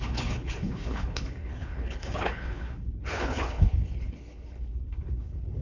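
Low rumble and handling noise from a handheld phone being moved about, with scattered soft clicks and one short thump about three and a half seconds in.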